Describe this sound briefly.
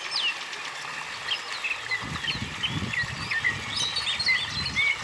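Many birds chirping and calling, with short rising and falling whistled notes throughout, over a steady rush of stream water running over rocks.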